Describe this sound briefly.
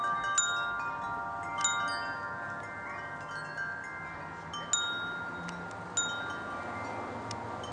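Tubular wind chimes ringing in the wind, their strikes overlapping into a lingering cluster of bell-like tones.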